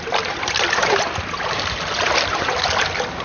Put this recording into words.
ho usato il mio Zoom H2N in modalità MS, io in piedi sopra gli scogli l'ho puntato verso il frangersi delle onde